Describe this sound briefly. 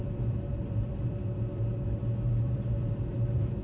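Airbus A320 cabin noise while taxiing: a steady low rumble with a constant whine, the jet engines at idle and the airframe rolling over the taxiway, with an occasional light knock.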